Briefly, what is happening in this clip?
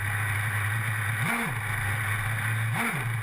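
Small two-stroke engine of a radio-controlled off-road car, heard from a camera mounted on the car. It runs steadily with bursts of throttle.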